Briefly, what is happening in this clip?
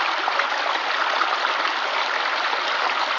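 Shallow rocky stream running over stones in a small cascade: a steady, even rush of water with no change.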